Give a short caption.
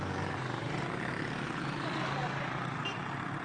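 Road traffic: vehicle engines running and tyre noise as vehicles pass, with a few brief higher-pitched sounds standing out.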